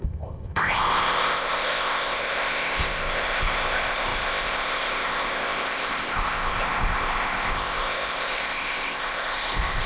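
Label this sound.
angle grinder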